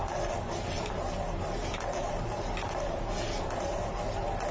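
A metal spoon stirring custard in a steel saucepan, clinking against the pan a few times with a short ring, over a steady low hum.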